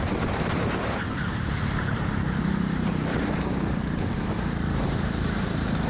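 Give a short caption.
Go-kart engine running at racing speed, under a steady rush of wind and track noise.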